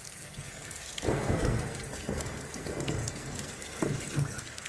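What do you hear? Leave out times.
Rain falling steadily during a thunderstorm.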